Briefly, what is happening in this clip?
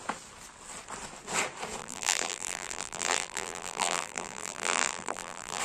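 A porous car sponge soaked with thick soap suds being squeezed by hand, giving wet, foamy squelches.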